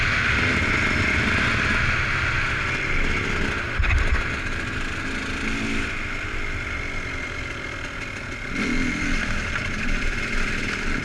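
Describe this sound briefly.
Dirt bike engine running as it is ridden over a rough track, with sharp clattering knocks from bumps.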